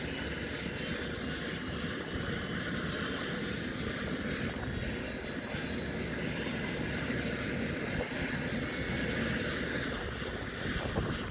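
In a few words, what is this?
helicopter engine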